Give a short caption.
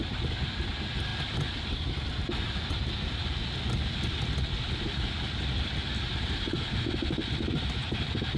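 Small towed cart rolling over paving tiles behind a radio-controlled vehicle built from a portable gas stove: a steady rolling rumble with small knocks, over a high steady whine from the drive.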